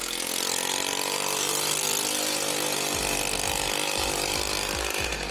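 Suzuki JR50 mini dirt bike's 49cc two-stroke single-cylinder engine running and revving as the bike rides off, its pitch falling and rising.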